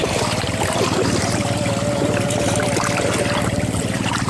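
Shallow muddy floodwater sloshing and trickling around a child wading and groping with his hands for fish, with small scattered splashes.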